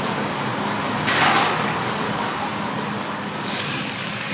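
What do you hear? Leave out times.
Food sizzling on a hot flat-top steel griddle as bagels, ham and fat cook, over a steady low hum.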